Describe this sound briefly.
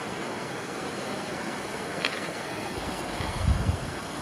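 Creek water running steadily over rocks.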